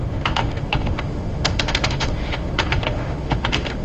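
Typing on a computer keyboard: a fairly faint run of irregular key clicks, several a second.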